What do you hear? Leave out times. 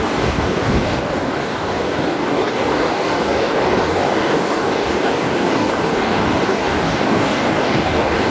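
Steady rush of fast-flowing mountain river water, an even, unbroken roar of turbulent current.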